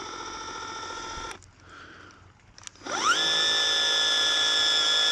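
Battery-powered Gloria Multijet 18V medium-pressure sprayer pump drawing water from a plastic bottle on its inlet. Its motor whines steadily for about two seconds, drops away briefly, then starts again with a rising whine and settles into a steady, louder whine as it sprays.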